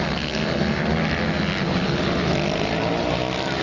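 Several pit bikes racing together, their small single-cylinder engines running at high revs, overlapping, with pitch rising and falling.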